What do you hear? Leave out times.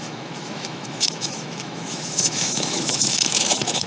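Soft rustling and a few scattered clicks and taps from someone shifting close to the microphone, over a faint hiss.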